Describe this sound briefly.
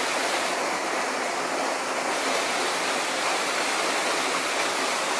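Steady rushing of river water, an even unbroken wash of noise.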